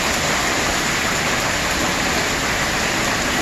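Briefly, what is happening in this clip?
Heavy rain falling steadily on pavement and parked cars, a constant even hiss with no let-up.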